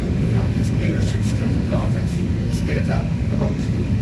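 A man's voice speaking over a steady low rumble that is the loudest thing throughout.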